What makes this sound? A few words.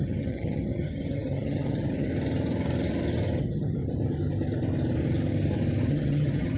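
vehicle engine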